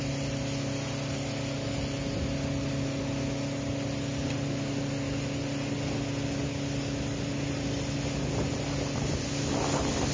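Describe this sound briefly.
Speedboat engine running with a steady hum.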